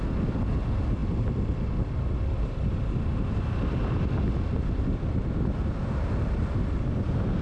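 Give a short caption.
Kawasaki Z650 motorcycle riding at speed: heavy wind rushing over the microphone, with the bike's parallel-twin engine running steadily underneath.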